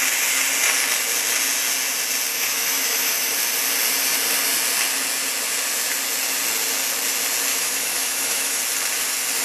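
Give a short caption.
MIG welding arc in short-circuit transfer, .035 E70S-3 wire at 17.6 volts under 75/25 argon-CO2 gas, sizzling steadily as a Boa308i borewelder lays a bead inside a 1 5/8-inch bore.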